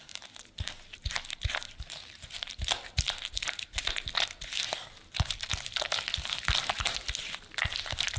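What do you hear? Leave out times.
A spatula stirring and scraping creamed butter and egg in a glass bowl: quick, irregular sticky scrapes and clicks against the glass.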